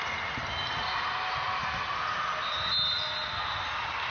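Busy multi-court volleyball hall: a steady, echoing hubbub with volleyballs bouncing and thudding on the floor.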